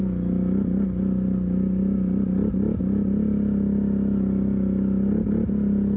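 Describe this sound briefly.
ATV engine running under steady throttle while riding a rough trail.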